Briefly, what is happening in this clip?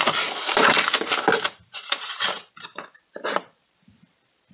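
Brown kraft packing paper crinkling and a cardboard card box being handled.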